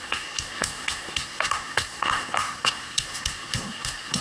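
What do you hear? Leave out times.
Stone pestle pounding in a stone mortar.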